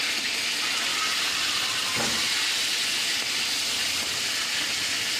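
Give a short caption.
Chicken leg quarters sizzling in hot oil in a frying pan, a steady frying hiss.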